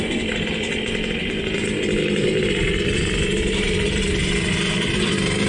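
Yamaha Blaster quad's two-stroke single-cylinder engine running under way, its note fairly steady.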